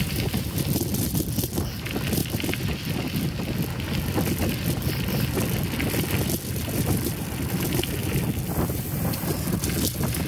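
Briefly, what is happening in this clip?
Mountain bike ride on a dirt trail: steady low wind rumble on the microphone over the rolling tyres, with scattered small clicks and rattles from the bike.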